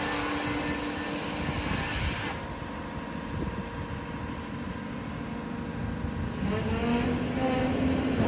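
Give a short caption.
Caterpillar MH3024 wheeled material handler's diesel engine running under hydraulic load as the upper structure slews and the boom moves.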